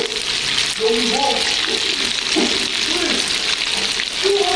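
Floured chicken pieces deep frying in hot oil in a skillet: a steady, dense crackling sizzle.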